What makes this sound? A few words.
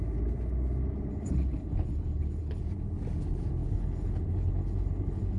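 car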